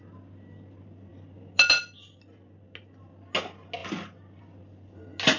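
A kitchen utensil striking a glass mixing bowl: one sharp ringing clink about one and a half seconds in, then softer knocks and rustling, and another sharp knock near the end.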